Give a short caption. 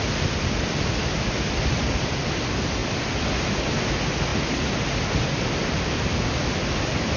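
Steady rush of a tall waterfall crashing onto rocks, with whitewater tumbling over boulders below it.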